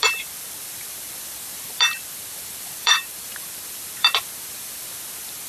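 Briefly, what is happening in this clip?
Spoon and fork clinking against a plate during a meal.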